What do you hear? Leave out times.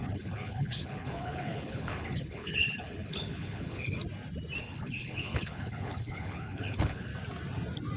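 Small minivet calling: quick series of thin, very high, down-slurred notes, often in twos and threes.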